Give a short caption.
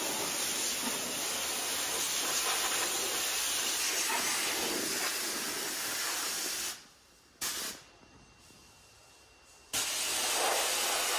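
Pressure washer lance spraying a jet of water onto a van's bonnet and engine bay, a steady loud hiss.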